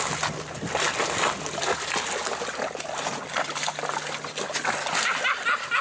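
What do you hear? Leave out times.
Outboard motor of a small inflatable boat running steadily, with water rushing and splashing against the hull.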